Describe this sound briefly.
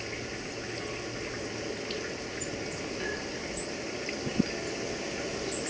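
Outdoor background hiss with a few faint, short high chirps.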